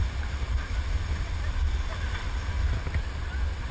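Wind buffeting the microphone of a camera worn while skiing downhill, a low uneven rumble, with a faint hiss of skis sliding over snow.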